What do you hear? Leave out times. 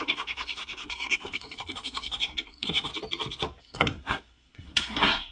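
Old gasket material being scraped off a Tecumseh small-engine carburetor part with a metal scraper.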